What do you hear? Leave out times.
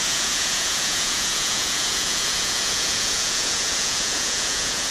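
Steady rush of water from a waterfall and the rocky stream below it, with wind rumbling on the microphone. The sound changes abruptly a few times.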